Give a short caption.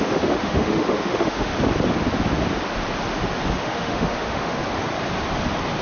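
Hurricane wind gusting hard against the microphone, over the rush of storm-surge floodwater pouring past.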